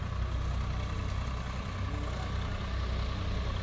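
Diesel farm tractors running steadily under load as they haul trailers piled high with sugarcane, a deep, even engine drone.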